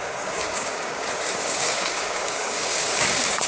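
Steady outdoor background hiss, with one sharp knock about three and a half seconds in.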